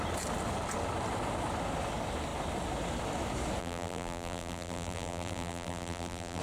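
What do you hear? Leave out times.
Steady street traffic noise from vehicles on wet roads.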